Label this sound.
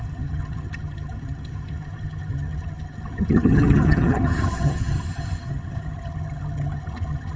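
scuba bubbles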